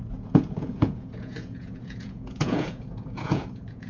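Cardboard boxes being handled and opened: two sharp knocks about half a second apart near the start, then two longer scraping, rustling sounds of cardboard about two and a half and three and a half seconds in.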